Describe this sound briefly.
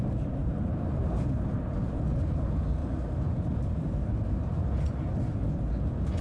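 A 71-931M Vityaz-Moscow tram running along the line, heard from inside the car: a steady rumble of wheels on the rails, with scattered clicks and knocks.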